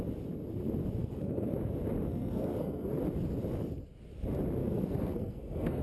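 Wind buffeting the camera microphone as a skier descends fast through snow: a loud, continuous low rumble that drops briefly a little after four seconds in.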